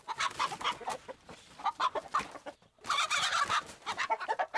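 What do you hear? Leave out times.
Domestic hens clucking in quick runs of rapid clucks, broken by a few louder, higher squawks.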